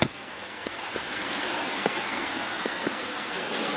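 Sea surf washing up the beach, a steady rush of water that swells about a second in and holds. A small double knock comes near the start, with a few faint ticks after it.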